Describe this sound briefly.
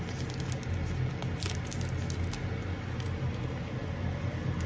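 Pot of instant ramen on the cooktop giving a steady low hum.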